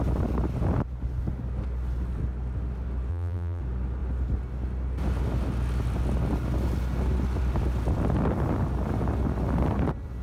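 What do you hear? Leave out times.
Wind buffeting the microphone over the steady drone of a 25 hp Yamaha four-stroke outboard running at speed, with water rushing past the hull.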